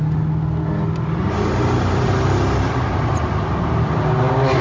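Mercedes CL500's V8 pulling under hard acceleration, heard from inside the cabin. About a second and a half in the automatic gearbox shifts up and the engine note drops, then it climbs again while the road noise grows louder.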